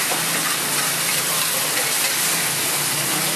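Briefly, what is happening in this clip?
Battered oysters frying in hot oil in a large flat iron pan, a steady sizzling hiss.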